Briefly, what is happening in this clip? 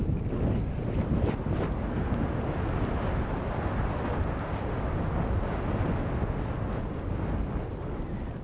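Wind rushing over the microphone of a skier's action camera while skiing fast down soft, tracked powder, with the skis hissing through the snow.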